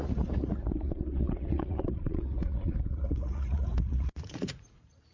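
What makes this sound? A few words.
rumble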